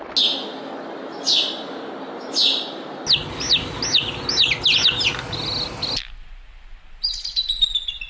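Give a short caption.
A run of bird calls.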